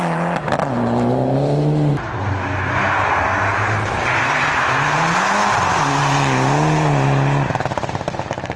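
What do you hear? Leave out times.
Mitsubishi Lancer Evolution rally car's turbocharged four-cylinder engine revving hard, its pitch climbing and dropping again and again through gear changes and lifts through the bends, with a hiss of tyres on slush.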